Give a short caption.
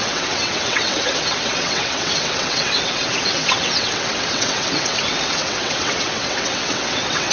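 Steady rain falling, with small birds chirping and calling through it in short notes and a few sharp close drips.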